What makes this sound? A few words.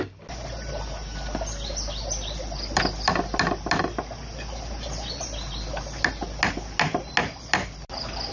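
tool strikes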